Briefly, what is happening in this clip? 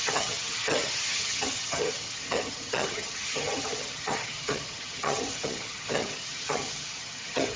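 Food frying and sizzling in a pan while it is stirred.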